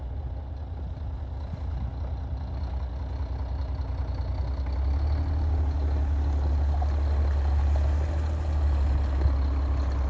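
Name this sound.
truck engine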